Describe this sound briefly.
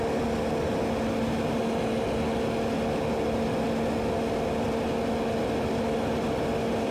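Seaplane's propeller engine droning loudly and steadily.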